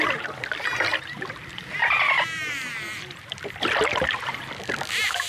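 Dolphin calls: several short bursts of buzzy, squeaky chatter about a second apart, some falling slightly in pitch. The sound cuts out briefly near the end.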